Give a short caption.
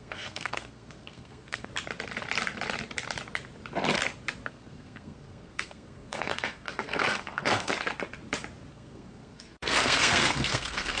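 Paper and plastic grocery packaging being handled, crinkling and rustling with sharp clicks and light knocks. After a cut come kitchen-sink sounds.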